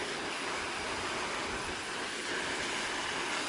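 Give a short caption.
Handheld hair dryer blowing a steady stream of hot air onto a motorcycle headlight assembly, heating the sealant around the lens so it softens and the lens can be pried off.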